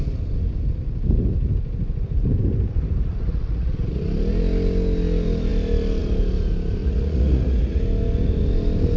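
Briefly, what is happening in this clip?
KTM Duke motorcycle engine on the move, its pitch climbing and dropping several times as the throttle is opened and closed, over a steady low wind rumble on a GoPro mic inside its waterproof case.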